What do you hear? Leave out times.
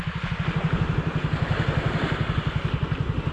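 Small single-cylinder motorcycle engine, a Kawasaki Fury 125 underbone, idling with a steady, even putter.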